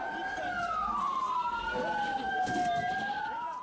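Two emergency vehicle sirens wailing at once, their slow rising and falling tones crossing each other, over the murmur of a crowd's voices.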